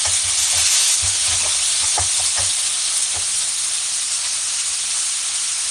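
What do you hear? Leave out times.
Strips of prickly pear cactus pad (nopales) sizzling in oil over high heat, stirred with a utensil that clicks and scrapes against the pan now and then. The high heat is drying off the leftover mucilage from the pads.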